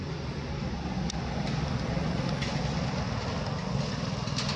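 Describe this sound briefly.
Steady low rumble of background noise with a few faint short clicks.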